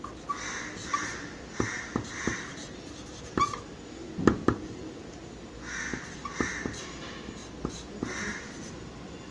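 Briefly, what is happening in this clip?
Pencil scratching on paper in groups of short quick strokes as a signature and date are written.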